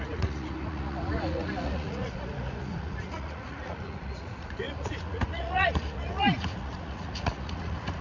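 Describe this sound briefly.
Outdoor basketball court sound: indistinct calls and talk from players, a few sharp thuds of a basketball bouncing on the hard court, over a steady low traffic rumble.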